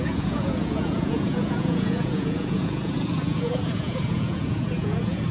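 Indistinct voices murmuring over a steady background rumble like distant traffic.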